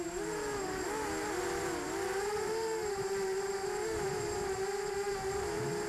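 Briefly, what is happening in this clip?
An FPV quadcopter's electric motors and propellers whine, heard through its onboard camera, with wind buffeting the microphone. The pitch holds steady.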